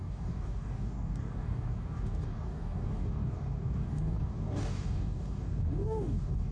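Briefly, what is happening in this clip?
V8 muscle-car engines heard from inside a Chevrolet Camaro ZL1's cabin while driving in traffic.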